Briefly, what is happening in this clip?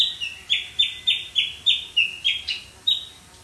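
A bird calling in rapid, high trills.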